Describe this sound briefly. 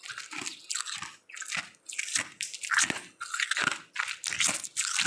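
Ice being chewed close to the microphone.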